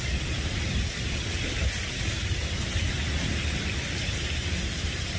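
Steady, even rush of river water pouring through and over a small dam, with a low rumble underneath.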